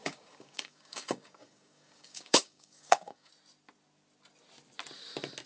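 Handling sounds of a laptop's metal heatsink assembly on a work surface: a series of separate sharp clicks and knocks, the loudest about two and a half seconds in, then a short rustle near the end.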